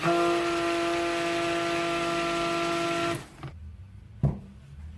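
Handheld stick blender running steadily for about three seconds in a pitcher of cold process soap batter, mixing in the sage green colourant; a steady whine that then cuts off. About a second later, a single sharp knock.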